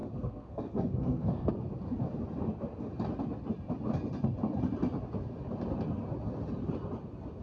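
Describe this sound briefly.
Nauchandi Express passenger train running at speed, heard from outside the side of a coach: a steady loud rumble with wheels clattering over the rails in many short clicks.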